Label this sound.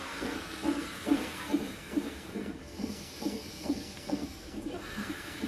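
fetal heart monitor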